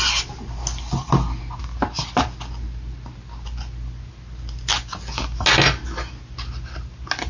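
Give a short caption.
Fingers rubbing and smoothing a printed sticker down onto a plastic model cup, a dry scratchy rubbing that comes and goes.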